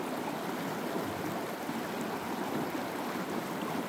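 A small creek running over rocks in a riffle: a steady rush of water.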